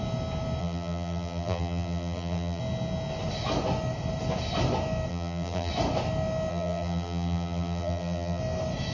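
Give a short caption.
Hydraulic forging press working a hot Damascus billet: a steady pump drone with a whine over it, and a series of short knocks as the ram squeezes the steel to draw it out.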